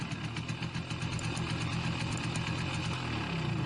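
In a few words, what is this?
motorcycle engine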